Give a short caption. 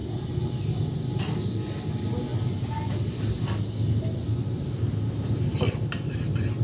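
Raw chicken pieces being mixed by hand in a stainless steel bowl as a coating is tipped in from a plate.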